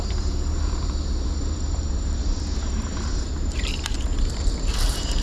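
Insects chirring in a steady high drone over a low steady rumble, with a few sharp clicks, one right at the start and one about three and a half seconds in.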